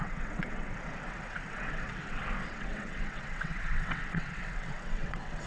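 Fishing reel being cranked to bring in a fish, with a few light, irregular clicks over a steady low hiss.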